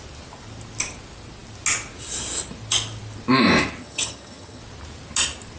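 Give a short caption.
Close-miked mouth sounds of someone eating shrimp from a seafood boil.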